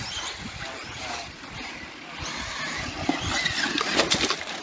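Radio-controlled cars driving on a dirt track: their motors and tyres running over loose dirt and gravel, with a cluster of sharp crackles about four seconds in.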